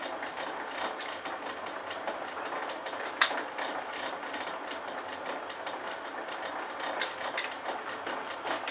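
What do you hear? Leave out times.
Clarke CL500M lathe running in reverse with the thread-cutting tool withdrawn, the carriage travelling back along the bed between threading passes, making a steady fast ticking clatter.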